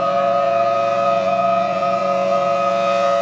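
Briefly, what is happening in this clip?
Federal Signal Thunderbolt 1000T supercharged rotating outdoor warning siren sounding its steady alert tone during a test.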